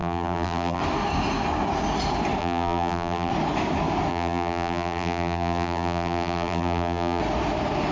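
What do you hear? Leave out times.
Kawasaki R188 subway train arriving and braking along the platform.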